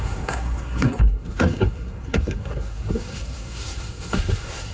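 A car door being opened and a person getting into the seat with a plastic shopping bag: a string of sharp clicks and knocks, with a heavier thump just after a second in, over a steady low rumble.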